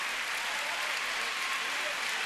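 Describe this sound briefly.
Concert-hall audience applauding steadily, with scattered voices calling out over the clapping.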